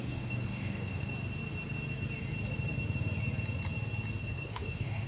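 Outdoor ambience: a steady high-pitched drone over a low rumble, with two faint clicks near the end.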